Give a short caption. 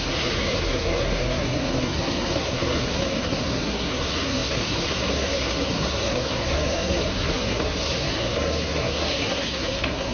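Stir-frying in a carbon-steel wok over a high-output gas burner: food sizzles in the hot pan while the metal ladle scrapes and taps the wok, over the burner's steady low rumble.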